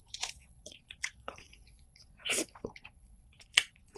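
Biting and chewing a lemon slice with its rind: a string of irregular wet clicks and crunches, the loudest a sharp one near the end.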